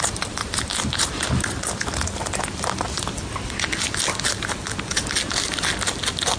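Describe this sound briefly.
Rabbit chewing a strawberry: faint, rapid clicking of its teeth in runs of chomping with short pauses.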